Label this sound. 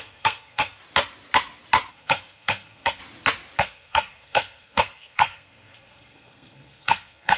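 knife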